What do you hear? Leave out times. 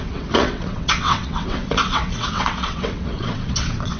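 Close-up crunching and chewing of frost-covered ice chunks.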